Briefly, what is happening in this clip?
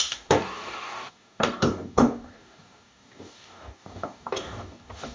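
Old metal bathtub drain being unscrewed from the tub with a drain removal tool turned by hand.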